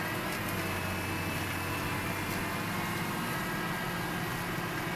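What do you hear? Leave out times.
John Deere 6530 tractor engine running steadily under load as it pulls a four-furrow reversible plough, a constant low drone with a few light clicks.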